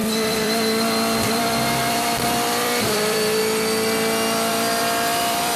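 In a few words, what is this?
race car engine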